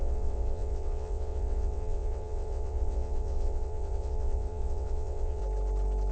Appliances - Fridge - Portable
Portable fridge hum, turn off, hiss.
appliance, kitchen, cooler, hiss, fridge, refrigerator, hum